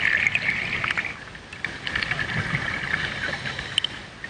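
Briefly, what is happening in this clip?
Underwater sound of scuba divers.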